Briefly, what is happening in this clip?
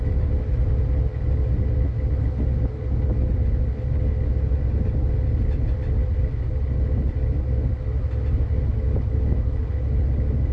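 Scania N230 bus's five-cylinder diesel engine running as the bus drives, a steady low drone with a steady whine over it and scattered rattles.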